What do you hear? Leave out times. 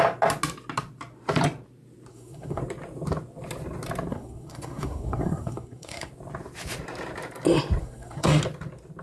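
Hand-cranked die-cutting machine forcing a die and plate sandwich through its rollers.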